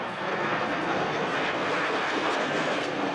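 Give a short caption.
Jet engine noise from a Panavia Tornado swing-wing jet flying overhead, a steady loud rush.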